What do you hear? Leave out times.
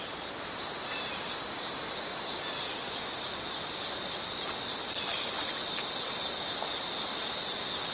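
Steady high-pitched chorus of insects such as crickets.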